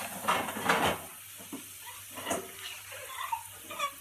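A metal slotted spoon stirring, scraping and clattering against a nonstick pan of frying bitter gourd pieces, with the oil sizzling, then scooping the fried pieces out. The scraping is loudest in the first second, with lighter scrapes and clinks after.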